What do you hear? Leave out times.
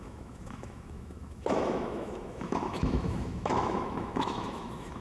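Tennis balls struck by a racket and bouncing on an indoor hard court: a run of sharp pops, irregularly spaced, each ringing on in the echo of the hall.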